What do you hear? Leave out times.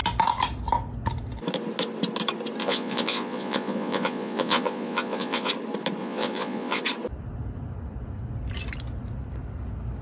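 Kitchen utensils clinking and tapping against a bowl and a frying pan, with several short ringing taps.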